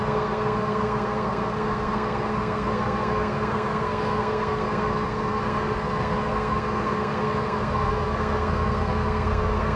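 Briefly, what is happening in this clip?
Welding machine humming steadily with a few sharp metal clinks.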